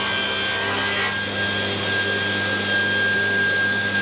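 Table saw running and cutting through an oak board with a steady whine and hum; the cut ends about a second in and the blade spins on freely.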